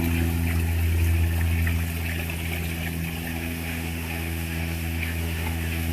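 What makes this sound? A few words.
motor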